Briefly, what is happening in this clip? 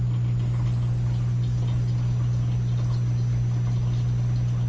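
A steady low electrical hum.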